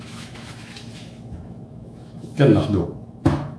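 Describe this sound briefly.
Kitchen handling sounds.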